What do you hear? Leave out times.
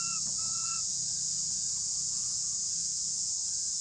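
Steady high-pitched drone of an insect chorus.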